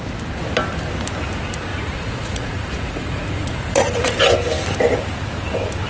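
Metal slotted spoon stirring and scraping in a steel wok of food frying in oil, over a faint steady sizzle. One sharp clink a little under a second in, then a cluster of clinks and scrapes against the pan about four to five seconds in.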